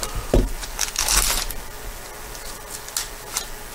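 Foil trading-card pack wrapper torn open by hand, with a short rasp of tearing and crinkling about a second in, then a couple of light clicks as the cards are handled.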